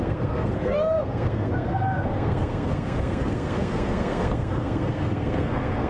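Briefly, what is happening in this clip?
Schwarzkopf roller coaster train (Mindbender) running on its steel track, heard from on board.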